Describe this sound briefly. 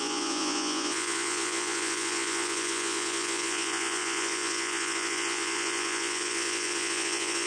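Small kerosene-fuelled engine of a portable water pump running steadily under load, spouting muddy water through its discharge pipe.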